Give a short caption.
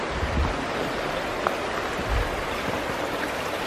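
Steady rushing of a high, flooded creek, with a bird calling over it.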